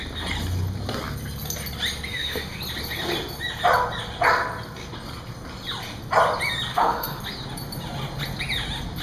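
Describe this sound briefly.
Small dogs barking and yipping in rapid, overlapping short high calls.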